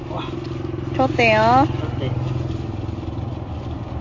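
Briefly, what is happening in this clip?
A vehicle engine running with a steady low drone that grows gradually louder.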